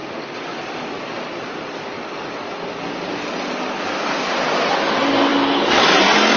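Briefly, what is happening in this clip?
A vehicle passing on the street.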